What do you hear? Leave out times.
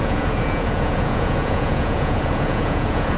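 Mercedes-Benz O408 bus under way, heard from inside the passenger cabin: steady diesel engine and road noise with a constant hum.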